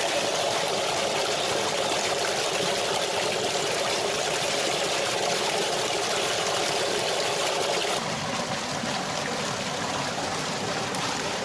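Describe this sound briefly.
Water gushing steadily from a tube-well pipe and splashing into a concrete tank.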